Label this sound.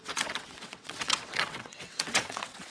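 paper mailer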